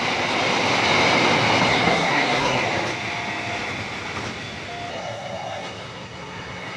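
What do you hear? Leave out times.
Cement freight train passing at speed.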